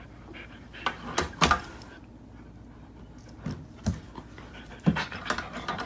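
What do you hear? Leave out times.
A dog panting in short, breathy puffs.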